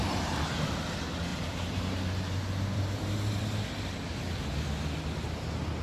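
Steady road traffic noise: cars running and passing on a wet multi-lane road, with tyre hiss and a low engine hum.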